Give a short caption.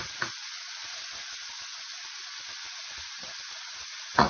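Grated carrot, onion and garlic sizzling steadily in olive oil in a frying pan, with a wooden spatula knocking and scraping against the pan in short bursts.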